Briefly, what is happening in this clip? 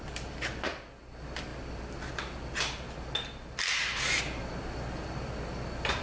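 Hand tools working bolts out of a 41TE automatic transmission case: scattered metallic clicks and knocks.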